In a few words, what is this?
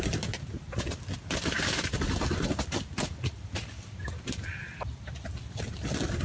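rooster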